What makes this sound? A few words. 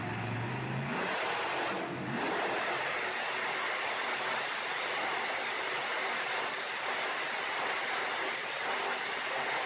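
monster truck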